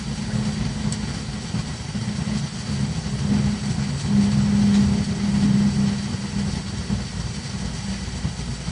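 Steady low rumbling hum with a faint low tone that grows a little louder for a couple of seconds around the middle.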